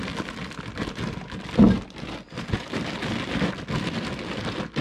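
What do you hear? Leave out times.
Kitchen tap running into a stainless-steel sink while crabapples are rinsed in a plastic zip-top bag.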